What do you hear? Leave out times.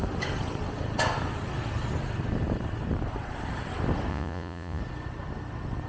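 Steady road-traffic noise: vehicle engines running and tyres on the road.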